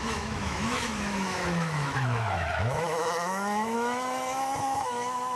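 Rally car engine going through a bend: the revs fall steadily to a low point about halfway through, then climb again and hold high as it accelerates away.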